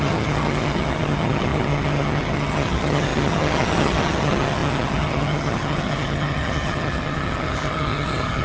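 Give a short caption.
Wind buffeting the microphone over the sound of sea waves, with a faint steady hum beneath.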